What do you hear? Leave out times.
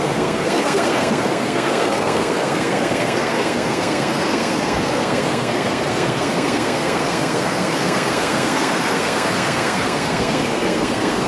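Shallow river rushing over rocks and small rapids, a steady, even wash of water.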